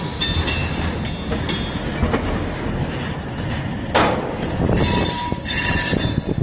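Freight train tank cars rolling past, their steel wheels rumbling on the rails, with thin high squeals from the wheels coming and going.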